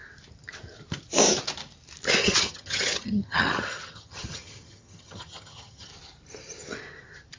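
Crinkling and rustling as a cat paws at a white crinkly toy on a fabric blanket, in a few short bursts, the loudest about a second and a half to three and a half seconds in, then fainter scuffles.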